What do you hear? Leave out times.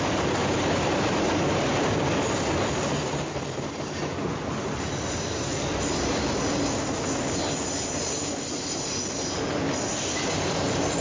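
Freight train of autorack cars rolling past, a steady loud noise of steel wheels on rail, with brief high wheel squeals a few times.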